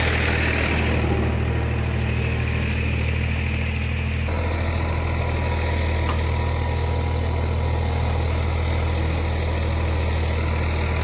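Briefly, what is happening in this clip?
Farmtrac 45 tractor's three-cylinder diesel engine running steadily under load as it pulls a 16-disc harrow through the soil.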